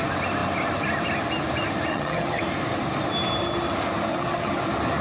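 Diesel engines of several town buses running, a steady rumble as they idle and edge slowly forward.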